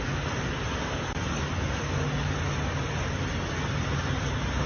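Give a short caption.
Steady rushing noise of floodwater flowing down a flooded street, with a low hum underneath.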